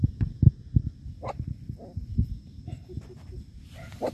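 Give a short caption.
Young puppies making short whimpers and squeaks, among scattered knocks and rustles.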